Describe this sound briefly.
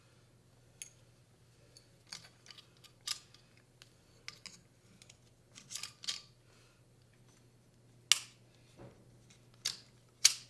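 Scattered sharp clicks and light metal clinks as the steel support arms are fitted into the mounting bracket of a furnace blower motor and the motor is handled.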